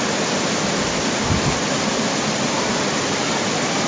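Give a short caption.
Steady rush of water from a creek and waterfall.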